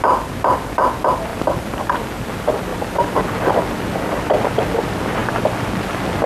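Irregular light clicks and ticks, a few a second and thinning out after the first couple of seconds, over a faint steady low hum.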